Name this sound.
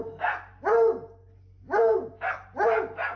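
dog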